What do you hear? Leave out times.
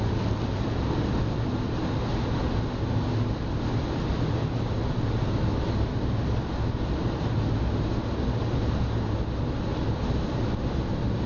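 Cabin noise of a BMW 330d cruising at motorway speed: steady tyre and wind noise with a low drone underneath, heard from inside the car.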